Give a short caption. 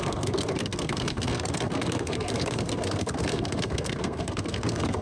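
Heard from inside a moving car: a dense, steady patter of hail and rain striking the car, over the tyres running on a hail-covered road.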